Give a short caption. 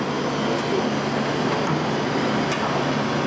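Heidelberg Quickmaster DI 46-4 Plus four-colour offset press running: a steady mechanical hum with a few faint ticks now and then.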